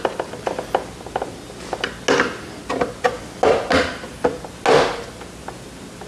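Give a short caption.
Flathead screwdriver prying and scraping around the edge of a truck's plastic side-mirror cap, giving irregular clicks, scrapes and snaps as the cap's retaining clips pop loose.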